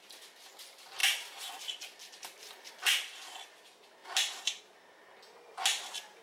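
A kitchen knife slicing through a tomato and knocking on a glass cutting board: about five sharp clicks at irregular intervals, each stroke of the blade striking the board.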